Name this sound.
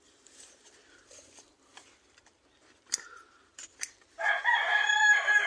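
rooster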